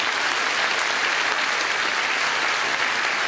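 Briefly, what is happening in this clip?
Audience applauding, a dense, even clapping held at a steady level.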